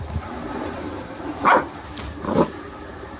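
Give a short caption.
Corgi puppy barking in play, about half a dozen short, sharp, high barks and yips spaced irregularly, with low growling between them.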